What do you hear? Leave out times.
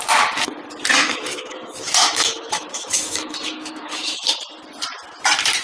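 Stiff clear plastic packaging of a desktop RAM module crackling and rustling in irregular bursts as the stick is handled and taken out.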